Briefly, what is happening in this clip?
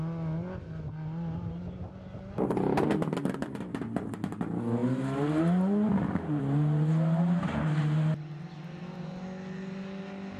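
Small front-wheel-drive rally cars, a Peugeot 106 and Renault Clios, passing one after another on a wet asphalt lane, their engines revving up and dropping back with gear changes through the corners.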